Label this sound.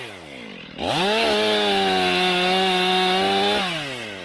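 chainsaw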